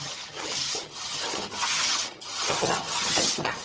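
A wooden tabletop being sanded by hand, the sandpaper rubbed back and forth over the wood in even strokes, about two a second.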